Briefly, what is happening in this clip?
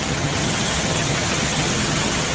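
Water rushing steadily over terraced limestone cascades of a waterfall, a constant even roar of falling water.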